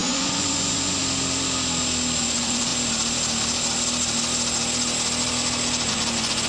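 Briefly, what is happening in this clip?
Light super stock pulling tractor's turbocharged engine at full power pulling a weight-transfer sled.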